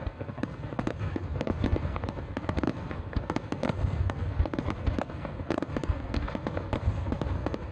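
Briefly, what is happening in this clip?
Aerial fireworks barrage.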